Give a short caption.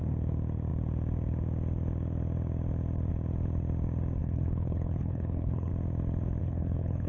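Engine of a 1920 Douglas W20 motorcycle, a flat-twin, running steadily while the bike cruises at road speed.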